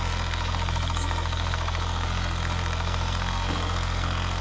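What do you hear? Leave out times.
Yanmar YB25 mini excavator's diesel engine running steadily as the machine tracks and grades with its blade.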